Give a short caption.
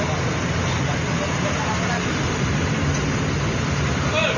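Steady street noise from the cars' engines running, with indistinct voices of a crowd in the background.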